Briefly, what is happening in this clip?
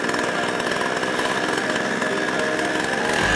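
HAIGE HG-F5200 52cc two-stroke chainsaw running steadily under load in a chainsaw mill, ripping a board lengthwise from a log.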